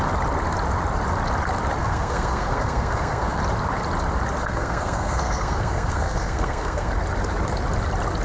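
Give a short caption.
Steady rushing noise of running water, with faint scattered crisp ticks of a Eurasian beaver gnawing on a twig.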